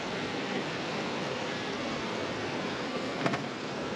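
Steady rush of fast-flowing river water, with a short click about three and a half seconds in.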